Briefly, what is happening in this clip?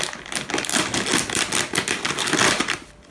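Plastic food bag crinkling and crackling as it is cut and torn open with a kitchen knife: a dense run of irregular crackles.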